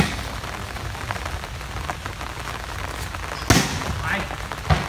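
Volleyball struck by hand on a sand court: a few sharp slaps, the loudest about three and a half seconds in, others just after the start and about five seconds in.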